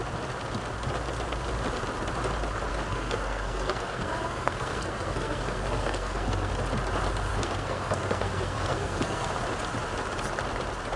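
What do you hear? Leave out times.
Steady hiss and fine patter inside a car cabin, broken by a few sharp clicks of a fork against a plastic takeaway container as food is scooped up.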